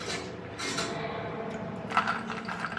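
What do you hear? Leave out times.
Sipping watermelon juice through a straw from a glass while working the straw around in it. A few single clicks.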